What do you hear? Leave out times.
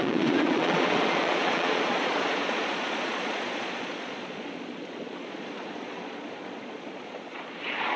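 Ocean surf on a beach.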